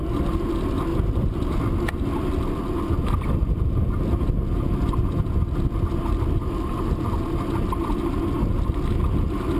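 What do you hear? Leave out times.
Steady rumble and rush of a moving bicycle ride: wind buffeting the microphone and tyres on the path.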